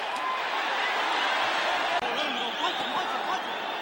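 Boxing arena crowd: a steady din of many voices and shouts, with a couple of sharp knocks.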